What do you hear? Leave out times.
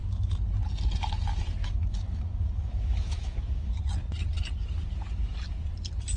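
Crunching and chewing of a crisp fried spiral potato on a skewer, heard as scattered small crackles over a steady low hum inside the car.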